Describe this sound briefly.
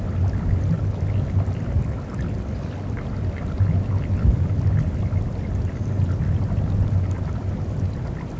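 Deep low rumbling and bumping of a glacier on the Greenland ice sheet moving, picked up through geophones.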